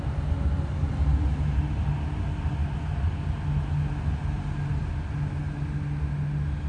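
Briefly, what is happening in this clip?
MTR Kwun Tong Line Q-Train pulling into the station and braking to a stop: a steady low rumble.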